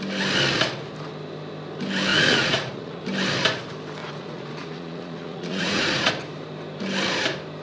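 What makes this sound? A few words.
sewing machine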